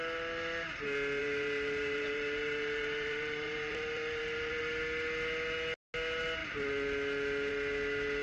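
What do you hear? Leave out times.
Kohler-powered Prototype 1 race car's engine heard from the cockpit under hard acceleration.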